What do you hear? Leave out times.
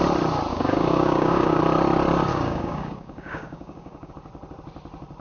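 Yamaha WR250X's 250 cc single-cylinder engine, fitted with a Delta Barrel 4 exhaust, running loud and steady under throttle.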